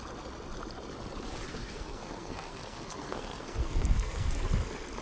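Steady rush of running water, with a brief low rumble about four seconds in.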